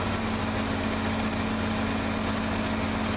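1978 John Deere 4640 tractor's turbocharged six-cylinder diesel running, revved up and held at a steady higher speed, then dropping back near the end. A faint high whine rises and falls with it.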